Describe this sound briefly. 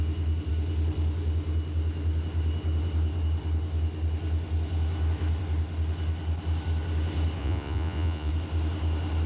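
Soo Line diesel-electric locomotives rumbling steadily as they approach slowly at the head of a freight train.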